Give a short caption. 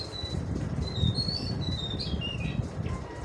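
Caged lark (an Irani jal) singing.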